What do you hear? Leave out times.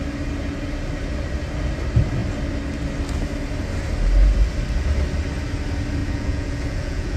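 A passenger train pulling into a platform: a dense rumble with several steady high whining tones.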